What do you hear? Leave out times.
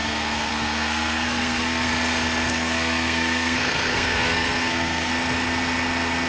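Compact farm tractor's engine running steadily while pulling a hay wagon.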